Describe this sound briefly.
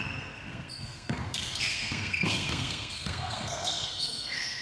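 A basketball being dribbled and bounced on a hardwood gym floor during a game, with players' voices calling out, all echoing in a large gym.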